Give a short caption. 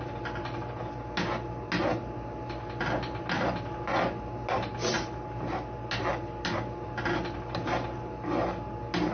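Metal spoon scraping and tapping against a small 8-inch frying pan while stirring thick sausage milk gravy, in irregular strokes over a steady low hum.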